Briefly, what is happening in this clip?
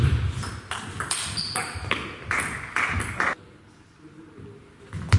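Celluloid-type table tennis ball clicking sharply off bats and the table in quick exchanges. There are two runs of hits, each opening with a low thud.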